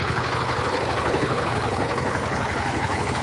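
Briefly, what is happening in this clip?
The single-cylinder diesel engine of a two-wheel power tiller runs steadily under load while the machine tills wet paddy mud.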